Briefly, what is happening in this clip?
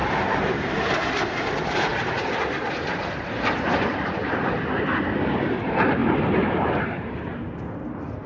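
Blue Angels F/A-18 Super Hornet jets flying by.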